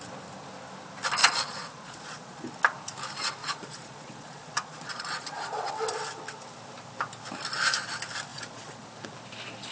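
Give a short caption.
Spin-on oil filter on a Chevy Silverado being turned on its mount by hand: soft rubbing and scraping of the hand and filter can, with scattered small clicks.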